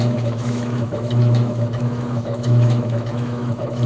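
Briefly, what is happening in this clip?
Electrolux Essential Care 11 kg top-loading washing machine agitating its load: a steady motor hum with regular swells of churning water as the agitator turns back and forth.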